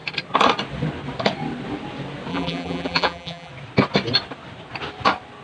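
Irregular sharp clicks and knocks of a pipe wrench gripping and turning a threaded fitting on a water pump, about seven in all, the loudest about half a second in.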